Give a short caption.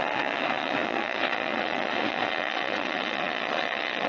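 Jet engines of a Boeing 787 climbing out after takeoff, with an engine tone that falls slowly as the aircraft passes.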